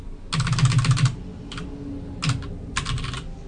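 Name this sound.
keyboard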